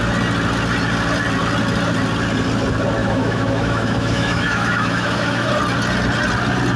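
Farm tractor's diesel engine running steadily as the tractor drives along, heard from on board close to the engine and rear wheel.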